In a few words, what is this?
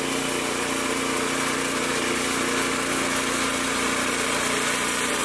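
snowblower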